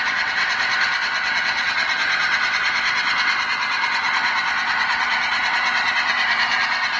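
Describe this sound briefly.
HO scale model freight train running on the layout track, a steady thin rolling and motor sound with little low end.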